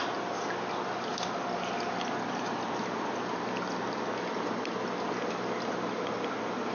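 Steady trickle of water from an AquaClear hang-on-back aquarium filter spilling back into the tank, with a couple of faint clicks.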